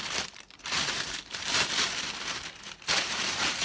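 Polythene mailer bag crinkling in several bursts of about a second each as it is crumpled and handled.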